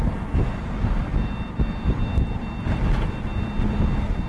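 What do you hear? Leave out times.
Vehicle driving, heard from inside the cabin: steady engine and road rumble.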